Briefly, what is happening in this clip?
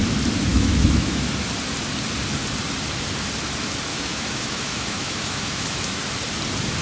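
Steady rain falling.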